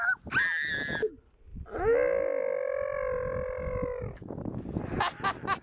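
A young girl's voice: a short high-pitched squeal, then one long held note for about two and a half seconds, sliding up at the start, then quick choppy syllables near the end.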